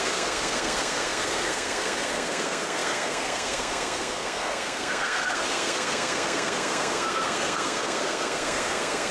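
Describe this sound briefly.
Sea surf breaking and washing up the beach.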